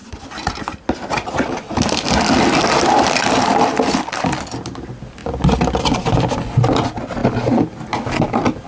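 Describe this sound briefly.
A cardboard toy box being handled and opened, with many short clicks, taps and scrapes of the flaps.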